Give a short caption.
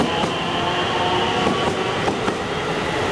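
A JR West electric multiple-unit train pulling away.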